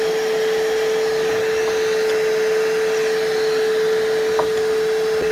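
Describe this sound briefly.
Evolution 18V cordless wet and dry vacuum running steadily as dust extraction for a miter saw, with a steady hum.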